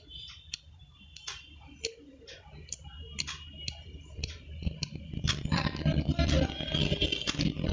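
Small scissors snipping nose hair inside a nostril: a string of light metallic clicks, about two a second. About halfway a louder steady low hum comes in underneath.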